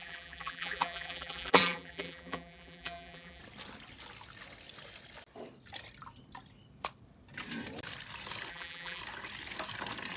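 Water running and splashing into a stainless steel bowl as soaked hazel mushrooms are drained and rinsed by hand under a tap. There is a sharp knock about one and a half seconds in. The water stops for a couple of seconds midway, with a few light clicks, then runs again.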